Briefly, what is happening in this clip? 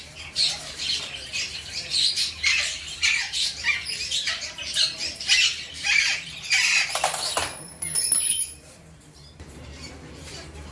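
Birds chirping and squawking over and over, many short calls overlapping, with a steady low hum underneath.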